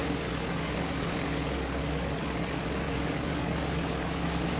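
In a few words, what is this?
carpet extractor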